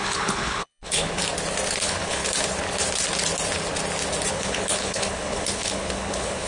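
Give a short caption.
Paper being folded and creased by hand: scattered light crinkles and taps over a faint steady hum.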